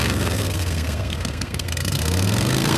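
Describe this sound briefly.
A motor or engine-like sound running loudly.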